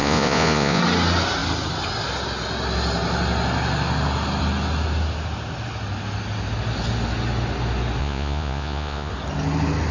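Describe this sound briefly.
Diesel semi-trucks hauling scrap trailers passing one after another.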